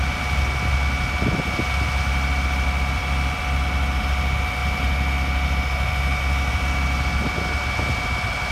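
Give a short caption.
MAN fire engine's diesel engine running steadily to drive its water pump while hoses are in use.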